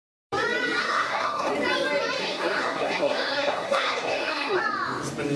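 Many children's voices talking and calling out at once, a dense chatter of young visitors. It is broken by a sudden half-second dropout to silence near the start.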